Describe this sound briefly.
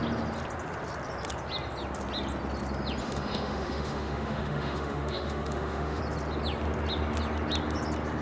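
Dense, rapid crisp clicks of squirrels cracking sunflower seed shells, over a low steady hum that shifts in pitch a few times.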